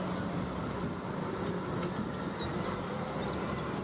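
Concrete mixer truck's diesel engine running steadily, with a low even hum under traffic noise.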